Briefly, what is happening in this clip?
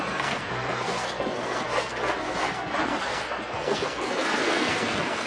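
Shallow surf washing in and out around the feet, with wind buffeting the microphone.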